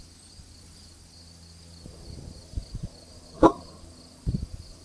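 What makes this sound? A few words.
air rifle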